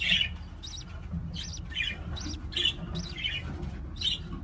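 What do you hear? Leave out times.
Budgerigars chirping.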